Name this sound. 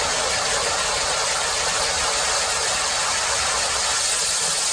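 firework fountain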